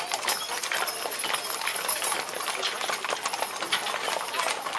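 Hooves of several horses walking on asphalt, a dense, uneven clip-clop, including a pair of draft horses pulling a passenger wagon.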